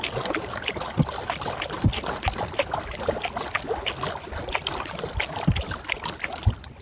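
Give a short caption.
Kayak paddling: water splashing and dripping off the paddle blades with each stroke, and a few sharp knocks.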